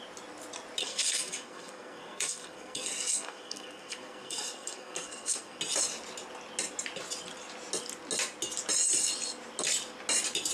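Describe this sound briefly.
Metal fork clinking and scraping against stainless steel plates while noodles are eaten: irregular sharp clicks with short scrapes in between.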